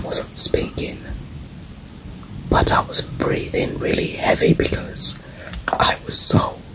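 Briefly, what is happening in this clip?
Close-miked clicks and taps of fingernails and a metal cuticle tool during soak-off nail removal, coming in scattered clusters with quiet gaps, under soft whispering.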